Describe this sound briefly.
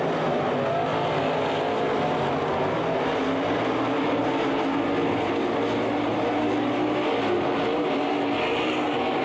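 A field of USRA Modified dirt-track race cars with V8 engines running laps together. Several engines overlap, their pitch rising and falling as the cars go through the turns and down the straights.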